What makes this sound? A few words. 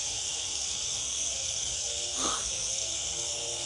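hiss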